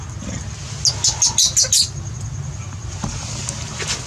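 Baby long-tailed macaque crying: a quick run of about six shrill, high squeals about a second in, then fainter squeaks near the end.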